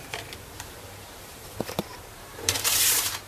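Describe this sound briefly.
Watch packaging (a guarantee card and a cardboard box) being handled and slid on a table: a series of short rustles and scrapes.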